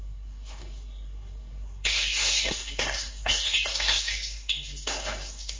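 Flat steel spatula scraping and tapping around the bottom of a metal kadhai, spreading a little oil, in repeated strokes that start about one and a half seconds in. Before that there is only a steady low hum.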